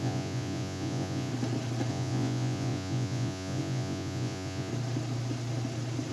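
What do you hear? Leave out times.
Whirlpool top-load washing machine spinning its basket: the motor and drive give a steady hum, with a constant whir over it.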